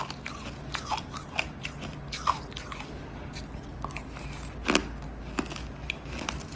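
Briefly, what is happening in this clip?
Close-miked chewing of crumbly frozen 'buckwheat ice': irregular crisp crunches and crackles as the ice grains break between the teeth.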